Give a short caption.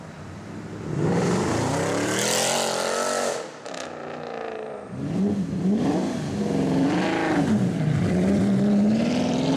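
High-performance supercar engines revving hard and accelerating, in a series of short clips: a Lamborghini Gallardo's V10 and a Ferrari 599 GTO's V12 exhaust notes repeatedly rising and falling in pitch.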